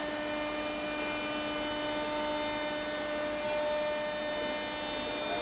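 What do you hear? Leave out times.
BIMA 810 CNC machining centre routing a plywood panel: the router spindle runs with a steady high whine of several held tones over the rushing noise of the cutter in the wood.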